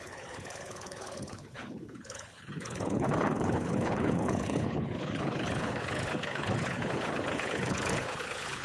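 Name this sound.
tractor engine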